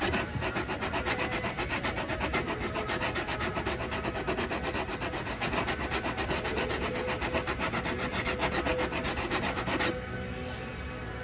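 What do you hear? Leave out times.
Hardened body filler being hand-sanded with sandpaper on a sanding block, in rapid back-and-forth scraping strokes.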